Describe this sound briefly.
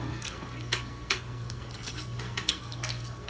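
Irregular small clicks and cracks of a steamed blue crab claw's shell being picked apart by hand, over a steady low hum.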